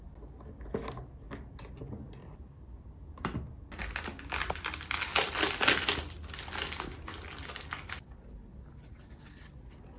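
Packaging being crinkled and handled. A few light clicks and taps come first, then a dense burst of crinkling from about three and a half seconds in that stops suddenly about four seconds later, leaving faint rustles.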